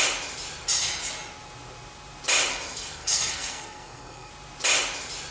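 A stone striking a stone wall and then landing on the floor: two sharp knocks less than a second apart, with a short ring-off in an echoing stone cell. It sounds as though the stone was thrown against the wall. The pair of knocks comes round three times.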